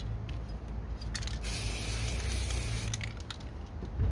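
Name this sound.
spray can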